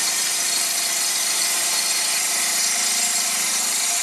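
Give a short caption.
Table saw's circular blade, mounted under a wooden tabletop, ripping lengthwise through a bark-covered log: a steady cutting noise from the spinning blade in the wood.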